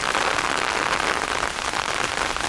path of seasons, vineyard, piramida - rain on umbrella